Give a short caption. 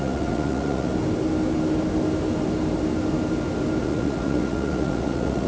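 Airbus A320 jet engines running steadily, a constant drone with a few steady hums that drift slightly in pitch.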